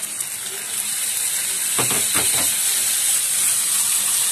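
Dried fish (shutki) just tipped into hot oil and spice paste in a pan, sizzling. The sizzle grows louder about a second in, and a few strokes of a silicone spatula stirring the pan come around two seconds in.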